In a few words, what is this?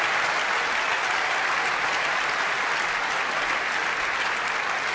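audience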